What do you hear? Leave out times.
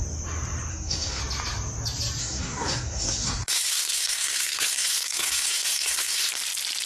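Bacon sizzling on a hot flat-top griddle, with a dense crackle and many sharp pops.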